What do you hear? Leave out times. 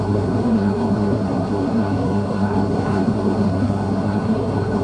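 Blomberg WNF9448 washing machine running with a steady low electrical hum while the drum stands still between its tumbles.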